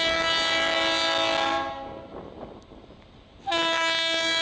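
Air horn of a diesel freight locomotive, an EMD GP38, sounding two long blasts: one of about two seconds, then after a short gap a second one beginning near the end. It is the horn signal for an approaching road crossing.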